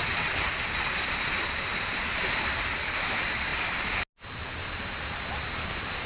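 Night chorus of forest insects: a steady, high-pitched, unbroken trill made of several layered pitches. It cuts out completely for a split second about four seconds in, then resumes.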